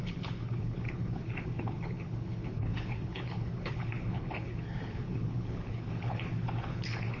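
Close-miked chewing of a big mouthful of burrito: a run of small wet mouth clicks and smacks throughout, over a steady low hum. One dull thump about two and a half seconds in.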